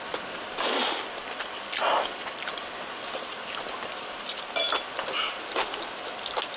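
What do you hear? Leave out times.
Eating sounds at a body-worn microphone: chewing with soft mouth clicks, and chopsticks clicking against a rice bowl.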